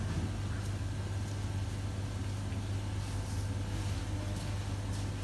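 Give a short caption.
A steady low hum throughout, with a few faint rustles and scrapes as a gauze roller bandage is unrolled and wrapped around a plaster splint.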